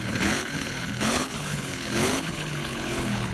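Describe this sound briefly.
Ford Mustang's loud exhaust as the engine is revved in several quick blips, each rising and dropping back.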